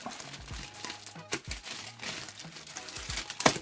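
Grey plastic mailing bag being crinkled and torn open by hand: crackling plastic with a few sharp rips, the loudest near the end.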